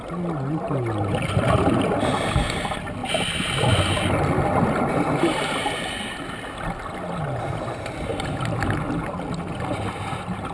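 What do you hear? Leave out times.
Scuba diver breathing through a regulator underwater.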